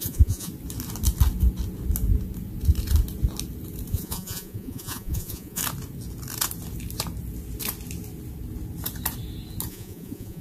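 Scissors snipping through a thin, crinkly sheet of mylar film, with irregular sharp snips and crackles of the plastic. A few dull bumps come in the first few seconds.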